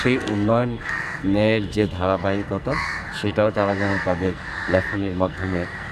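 Crows cawing repeatedly in the background over a man's speech.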